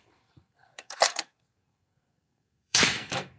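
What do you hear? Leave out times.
Suppressed rifle shots fired from prone during a timed string: a few sharp reports with short clicks of handling between them.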